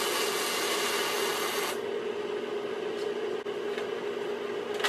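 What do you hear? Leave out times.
Steady electrical hum from a Hobart welder.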